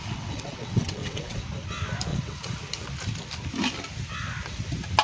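Open fire of dry leaves and sticks crackling with scattered pops, under a steady low rumble of wind on the microphone. Birds chirp now and then, and there is one sharper click about five seconds in.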